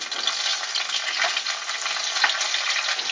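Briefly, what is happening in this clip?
Sliced onions hitting hot cooking oil in a nonstick kadai and frying, a crackling sizzle that starts abruptly as they go in. A few sharp clicks sound over it.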